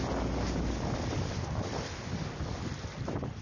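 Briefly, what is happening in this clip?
Motorboat engine running steadily, with wind buffeting the microphone and water washing past the hull.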